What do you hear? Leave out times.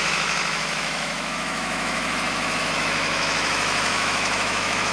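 Deutz four-cylinder diesel engine of a trailer-mounted concrete pump, running steadily.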